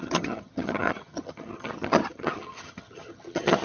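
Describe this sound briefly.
Hands handling the hard plastic and leather parts of a vintage camera case and a small mirrorless camera: irregular clicks, light knocks and rustling as the pieces are turned over, set down and fitted together.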